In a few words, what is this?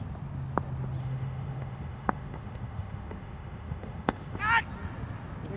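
cricket bat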